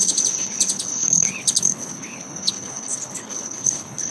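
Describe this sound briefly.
Hummingbirds flying around a feeder: a high, steady, metallic buzzing trill of wings that swells as birds come close and fades as they move off, with short high chirps now and then.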